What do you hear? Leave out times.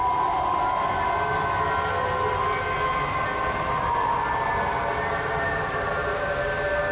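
Spooky ambient drone.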